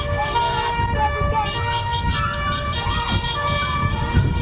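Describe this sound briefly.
Police vehicle sirens sounding as several steady held tones.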